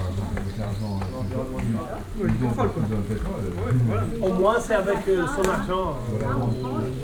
trail leading east from Porto da Cruz - the French
(binaural) a group of French hikers taking a break on the trail